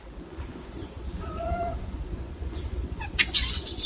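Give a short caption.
Infant long-tailed macaque calling.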